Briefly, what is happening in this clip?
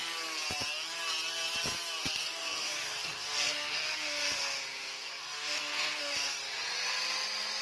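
Electric angle grinder with a sanding disc grinding a steel sword blade.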